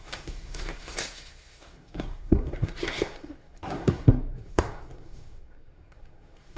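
A cardboard trading-card box being handled and unpacked on a table: sliding and scraping of cardboard, with several sharp knocks as the boxes are set down and moved.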